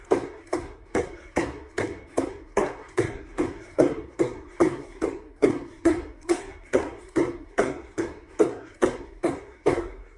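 Hands and feet striking a wooden floor in a fast, even rhythm during a bodyweight floor exercise, about two and a half thuds a second, stopping about nine and a half seconds in as the set ends.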